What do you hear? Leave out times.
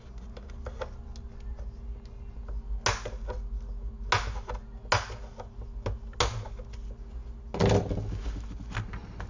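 Plastic snap clips of a laptop's bottom cover popping loose as the cover is pried off.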